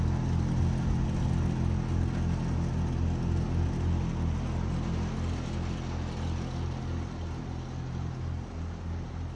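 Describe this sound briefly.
Ride-on lawn mower engine running steadily.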